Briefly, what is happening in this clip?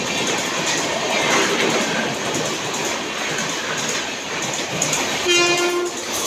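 Express passenger coaches rushing past at speed: a steady rush and rattle of wheels running over the rails.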